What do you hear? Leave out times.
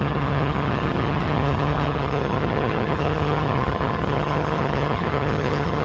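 Steady, loud din of a ship's engine room: running diesel machinery with a fast rattling clatter and a constant hum.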